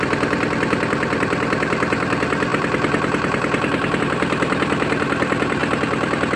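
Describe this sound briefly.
Small inboard engine of a plastic-drum boat running under way with a rapid, even chug.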